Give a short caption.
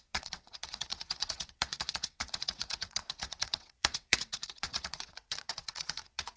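Computer keyboard typing: a fast, continuous run of keystroke clicks.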